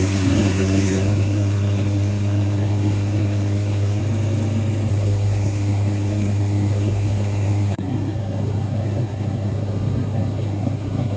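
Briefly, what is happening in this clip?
Tracked stump grinder's engine running steadily.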